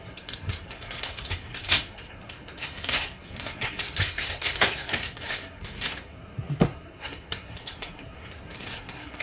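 Foil trading-card pack crinkling and tearing as it is ripped open by hand: a run of irregular crackles. One sharper knock comes about six and a half seconds in.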